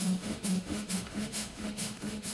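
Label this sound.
hand saw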